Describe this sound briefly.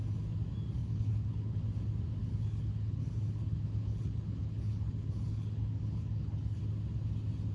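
A steady low mechanical hum, like a motor running without a break, with a few faint ticks over it.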